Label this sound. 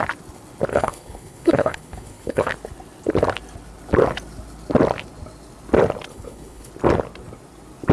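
gulping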